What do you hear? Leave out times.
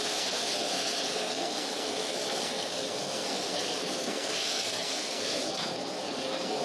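High-powered gas wok burner running loud and steady, with stir-fried vegetables sizzling in a hot wok.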